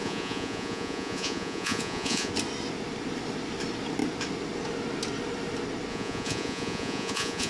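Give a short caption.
Epson PP-100II disc publisher at work: its fan runs with a steady hum while sharp mechanical clicks and clacks come at irregular intervals as its disc transfer arm moves discs between the bins.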